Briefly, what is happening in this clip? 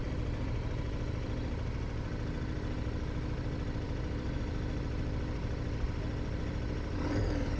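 Motorcycle engine running steadily on the move, with road noise.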